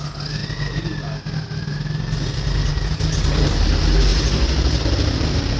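Motor vehicle engine rumble that swells to a peak about four seconds in and then begins to fade, as if passing by, over a steady low hum.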